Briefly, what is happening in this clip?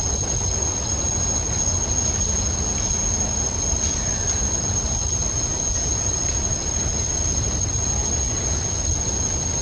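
Outdoor insect ambience: a steady, high-pitched insect drone.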